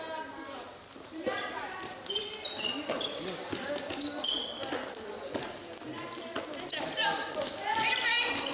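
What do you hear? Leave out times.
Indoor court sounds of a korfball game in an echoing sports hall: players' shoes squeaking and thudding on the floor, the ball being passed and caught, and players' shouted calls.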